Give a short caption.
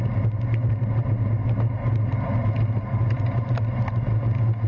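Steady, loud rumble of wind and road vibration picked up by a handlebar-mounted GoPro Hero 2 in its housing while a bicycle rides over wet pavement in the rain.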